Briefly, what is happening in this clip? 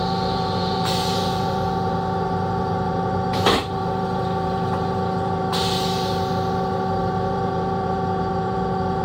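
Steady hum of an M7 electric railcar's onboard equipment, with several fixed tones, heard in the car's small restroom. Three short hisses come through it, and there are two sharp knocks.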